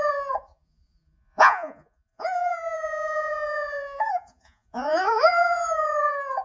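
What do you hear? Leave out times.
A Pomeranian howls in a string of about seven long, drawn-out howls, each sliding slowly down in pitch, with a few short sharp yelps between them. It is the distress howling of a dog left alone at home.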